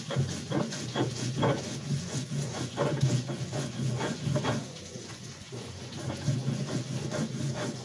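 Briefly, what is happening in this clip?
Grated coconut being ground by hand on a shil-pata, a flat stone slab worked with a stone roller.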